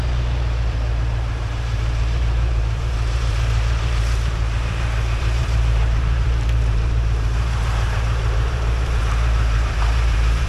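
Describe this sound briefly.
Pickup truck carrying a slide-in truck camper driving slowly along a forest track, its engine a steady low hum.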